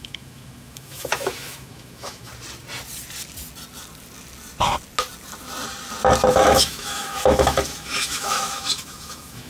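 Metal parts of an oil lamp clinking and knocking as they are handled, with a few light clicks, two sharp knocks, then two louder bursts of clattering a little past the middle.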